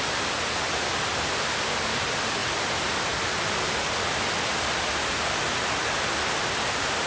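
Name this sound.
noise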